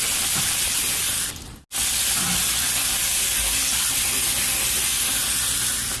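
Kitchen tap running into a glass bowl of cut potato sticks in a stainless steel sink, with water splashing as the sticks are swished and rinsed to wash out their starch. The sound cuts out briefly about two seconds in, then the water runs steadily and dies down near the end.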